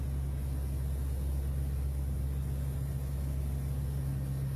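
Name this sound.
aircraft engine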